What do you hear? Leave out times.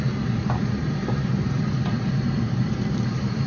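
Steady low roar of a commercial gas wok burner under a wok of frying beef, with a few light clinks of the metal ladle against the wok.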